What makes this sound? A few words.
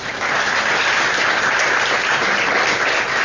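applause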